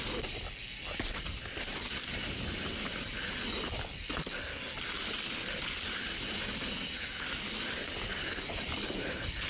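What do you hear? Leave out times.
Mountain bike riding over a dirt pump track: tyres rolling on dirt and dry leaves, the rear hub's freewheel ratcheting while coasting, and steady rushing noise on the camera, with a few sharp knocks as the bike lands over the rollers.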